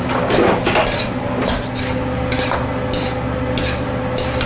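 Metal forks scraping and clinking against a stainless steel mixing bowl as cooked pickerel is flaked apart, in short irregular strokes about two a second, over a steady low hum.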